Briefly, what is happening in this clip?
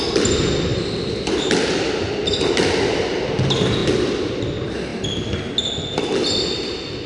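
Squash rally: the ball striking racquets and the court walls again and again at an uneven pace, with short high squeaks of court shoes on the wooden floor, over a steady low hum.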